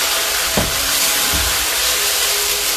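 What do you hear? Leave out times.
Jackfruit cheesesteak filling with melting cheese sizzling steadily in a frying pan on the burner.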